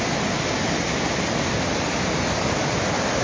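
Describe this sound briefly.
Large waterfall pouring in wide curtains into a pool, with the water churning at its foot: a loud, steady rush of falling water.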